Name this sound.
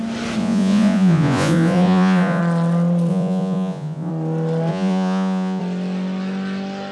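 rally car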